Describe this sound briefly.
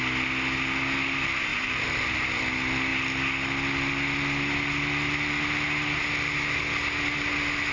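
Supermoto motorcycle engine running at speed under heavy wind noise on the camera, the engine note holding fairly steady.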